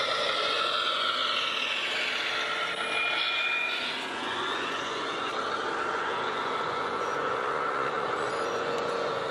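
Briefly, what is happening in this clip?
RC scale model excavator (Damitz RH 6.6) running, a steady mechanical whine made of several tones that rise and fall together as the machine is worked.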